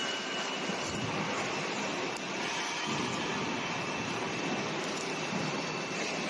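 Steady workshop din of machinery and air noise, even and unbroken, with a faint high whine running through it.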